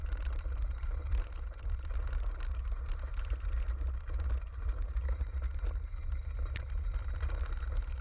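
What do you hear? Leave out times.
Dryland dog cart rolling fast over a rough dirt trail behind a running dog team: a loud, steady low rumble and buffeting from the cart-mounted microphone, with constant small rattles and clicks from the wheels and frame.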